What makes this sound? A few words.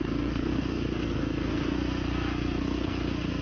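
dirt bike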